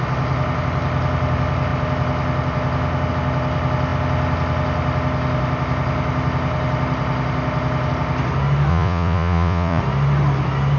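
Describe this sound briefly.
Scania G 82 M ladder truck's diesel engine running steadily, powering the aerial ladder's hydraulics as the ladder lowers and retracts.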